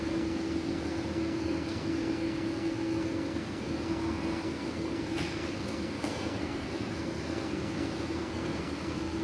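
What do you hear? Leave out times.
Steady machinery hum of an indoor pool room, holding one constant low tone, with light splashing from a child swimming.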